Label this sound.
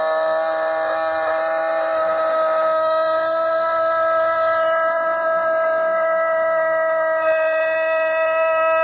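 rooster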